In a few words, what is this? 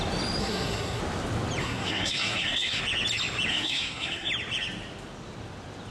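birds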